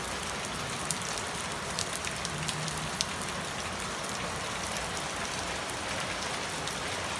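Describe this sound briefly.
Steady heavy rain falling, an even hiss.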